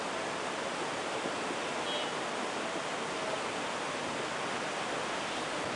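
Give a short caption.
Steady rushing roar of a muddy river in spate: floodwater pouring through the channel after heavy rain.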